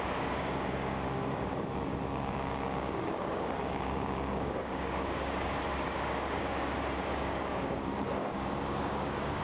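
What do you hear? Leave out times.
Paramotor's Nitro 200 two-stroke engine and propeller running steadily in flight, loud and close.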